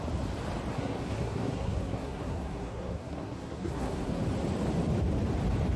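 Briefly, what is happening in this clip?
Ocean surf washing onto a beach, a steady rush of breaking waves with wind rumbling on the microphone.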